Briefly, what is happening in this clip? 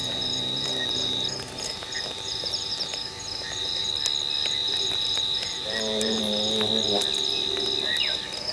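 Night chorus of insects and frogs: a steady, pulsing high-pitched insect trill throughout.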